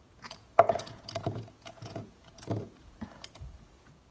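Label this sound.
clicks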